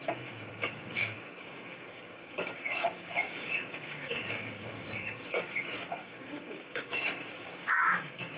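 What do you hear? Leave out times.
A metal spoon stirring flattened rice in a metal cooking pot, scraping and clinking against the pot at irregular moments.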